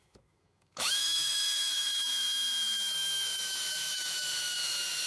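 Power drill starting about a second in and running steadily as a twist bit bores into a block of scrap wood, its whine sinking slightly in pitch under the load. A few faint handling clicks come before it.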